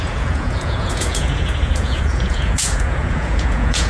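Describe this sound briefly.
Outdoor ambience.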